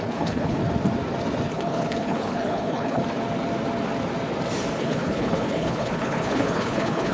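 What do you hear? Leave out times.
Diesel double-decker buses, among them an MCW Metrobus, running and manoeuvring at low speed.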